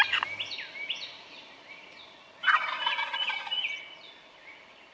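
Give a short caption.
Turkey yelping.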